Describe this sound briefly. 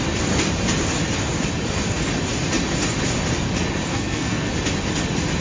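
Freight cars (covered hoppers, a centerbeam flatcar, tank cars) rolling past close by: a steady, loud rumble of wheels on rail with clickety-clack over the rail joints.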